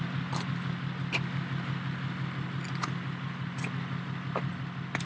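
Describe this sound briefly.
Hi-rail pickup truck's engine idling steadily.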